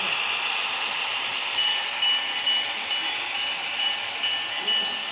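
HO scale model diesel train running on the layout's track: a steady hiss and rumble of wheels and motors. From about two seconds in, a short high ding repeats about twice a second.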